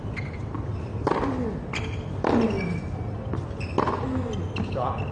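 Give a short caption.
Tennis rally.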